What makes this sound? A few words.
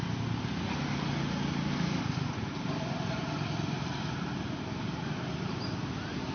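road traffic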